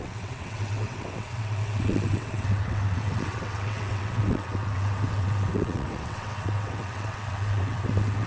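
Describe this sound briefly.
Diesel engine of heavy earthmoving machinery running steadily.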